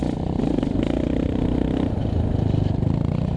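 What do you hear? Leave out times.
Yamaha Raptor 700 quad's single-cylinder four-stroke engine running under load on a rough dirt trail, with revs rising and falling and occasional clatter from the rough ground.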